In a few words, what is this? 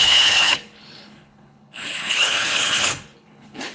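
electric drill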